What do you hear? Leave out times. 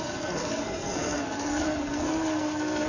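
Car engine running with a steady, slightly wavering hum while driving slowly over a rough dirt road, with a low rumble of tyres and suspension over the ruts.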